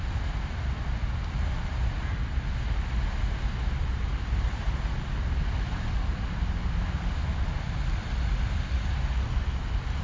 Düsseldorf, Hofgarten, Fontänenbrunnen
Rauschen des Fontänenbrunnens " de gröne jong" und das Rauschen des Verkehrs von der Hofgartenstrasse, an einem leicht windigen Nachmittag
soundmap nrw: topographic field recordings & social ambiences